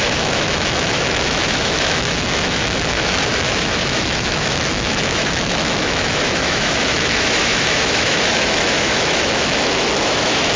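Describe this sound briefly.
RS-25 liquid-hydrogen/liquid-oxygen rocket engine firing in a ground hot-fire test: a loud, steady rushing exhaust noise that holds unchanged throughout.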